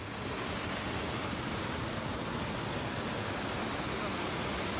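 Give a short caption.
Hot-air balloon propane burner firing in long blasts, a loud steady rush of noise.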